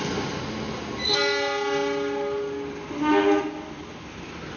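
Passing freight train running on the track, with a train horn sounding a long chord-like blast, then a short second blast.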